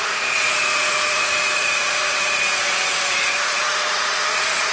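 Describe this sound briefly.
Angle grinder starting up and cutting through the steel spokes of a motorcycle wheel one after another: a steady motor whine that sags slightly each time the disc bites, with a hissing grind from the cut.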